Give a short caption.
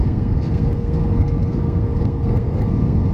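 Steady cabin roar of an Airbus A320 descending on approach with flaps extended, heard from a window seat over the wing. A faint steady whine runs through it.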